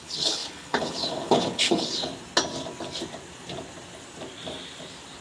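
Wooden spoon stirring and scraping a frying onion-and-spice masala around a stainless steel karahi, knocking against the metal pan now and then with sharp, irregular clacks.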